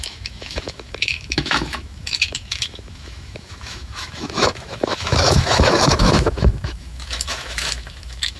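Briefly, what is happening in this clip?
Handling noises: scattered sharp clicks and light rattles of small objects being handled.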